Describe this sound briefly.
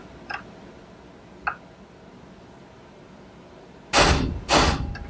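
Hammer strikes on a staking punch, peening the AR-15 receiver end plate into a notch of the castle nut. A few faint taps come first.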